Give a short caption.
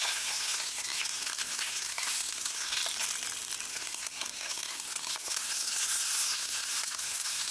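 Slices of meat sizzling as they fry in oil in a small metal camping pot, a steady hiss with occasional light clinks of a spoon against the pot as more slices go in.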